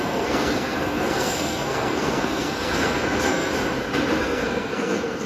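Saint Petersburg Metro train running at speed through a tunnel, heard from inside the carriage: a loud, steady rumble of wheels on rails, with a steady whine coming in near the end.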